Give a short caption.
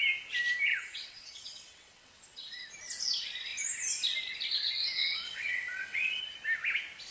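Small birds chirping and singing, many quick sliding high notes in bursts with short lulls between them.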